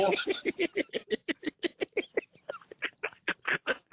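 A person laughing hard: a long run of quick, evenly spaced 'ha' pulses, about six a second, slowing and fading a little toward the end.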